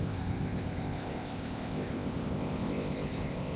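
Steady wind buffeting the phone's microphone in a low rumble, over the hiss of surf breaking on the beach.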